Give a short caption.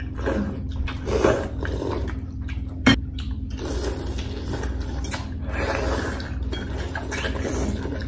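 People slurping rice noodles and broth from bún bò Huế and chewing, in short irregular spells.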